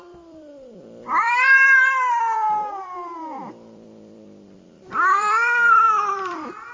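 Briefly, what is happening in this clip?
A domestic cat yowling.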